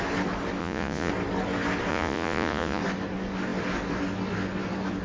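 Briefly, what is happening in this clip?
A steady mechanical hum with a low drone, unchanging throughout, with a few faint short scratches over it.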